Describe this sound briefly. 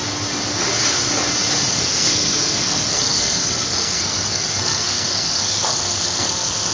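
Fabric printing machinery running steadily: an even mechanical whir with a strong hiss on top, a low hum and a few faint clicks.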